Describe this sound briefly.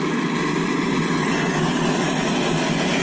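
Handheld gas torch burning with a steady hissing rush as it heats a copper pipe joint for soldering.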